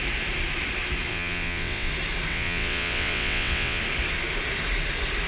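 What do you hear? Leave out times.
Steady rush of air over the canopy and airframe of an unpowered ASK 13 two-seat glider in flight, with a low rumble.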